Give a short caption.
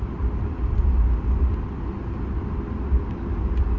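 Cabin noise of a Boeing 737 MAX 8 taxiing, heard beside its CFM LEAP-1B turbofan: a steady engine hum with a faint held tone over a low rumble from the wheels, with occasional bumps as the gear rolls over the slab joints.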